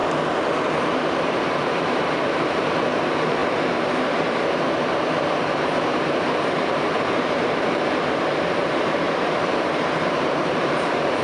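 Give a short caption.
Montreal metro MR-73 rubber-tyred train heard from inside the car, running at speed through a tunnel: a steady, loud rush of noise.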